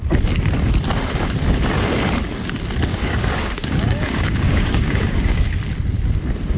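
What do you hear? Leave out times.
Steady rush of wind on a chest-mounted action camera and ski-bike skis sliding over snow on a downhill run. It is broken by a few short wordless vocal whoops.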